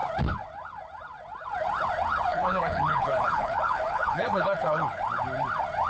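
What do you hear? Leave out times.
Fast warbling siren.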